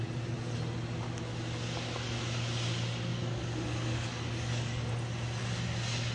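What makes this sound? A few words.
machine hum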